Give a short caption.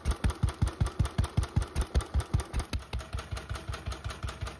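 Lister A single-cylinder stationary engine running steadily.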